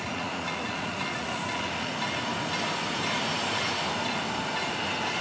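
Koleje Mazowieckie EN57AKM electric multiple unit approaching along the platform, a steady rail rumble with a faint steady whine, growing slightly louder as it nears.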